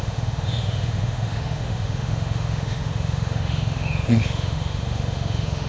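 Wind rumbling on the microphone, with a thin steady high whine throughout and a few faint bird chirps about half a second in and again around the middle.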